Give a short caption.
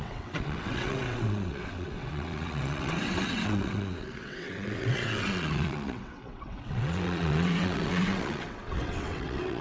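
Modified off-road 4x4's engine revving hard as it climbs a steep dirt slope, the revs rising and falling again and again.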